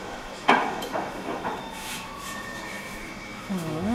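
A few short knocks and clicks of stemmed wine glasses being handled on a wooden table during a tasting, with a brief hummed voice right at the end.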